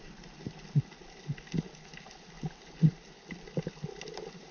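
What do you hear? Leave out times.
Underwater sound from a spearfishing dive: scattered sharp clicks.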